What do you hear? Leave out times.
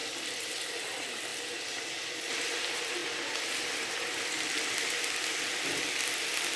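Samosas deep-frying in hot oil in a metal karahi.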